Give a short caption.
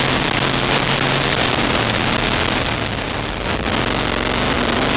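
Kawasaki Brute Force 750 ATV's V-twin engine with a Muzzy aftermarket exhaust running under way, its note rising and falling with the throttle over a constant rush of noise.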